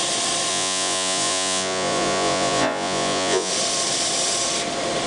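Stationary edge belt sander running steadily with a high hiss and a steady whine, a wooden block sanded on its belt at first. The hiss changes in strength a couple of times, with a few short knocks partway through.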